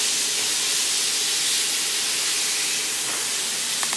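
A steady, even hiss with a faint hum beneath it, unchanging throughout.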